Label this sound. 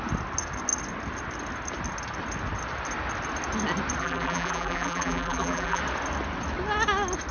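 ambient noise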